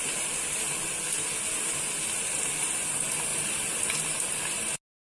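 Chopped onions and ground spices frying in hot oil in a nonstick kadai: a steady sizzle. It cuts out to silence for a moment a little after four and a half seconds in, then resumes.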